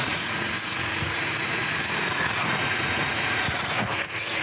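Cordless drill running steadily as it drives a masonry screw through the aluminum door frame into concrete block.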